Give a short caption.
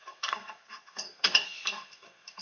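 Quick irregular clicks, taps and light rattles of a hand working a loose bulb and socket inside a metal headlight bucket.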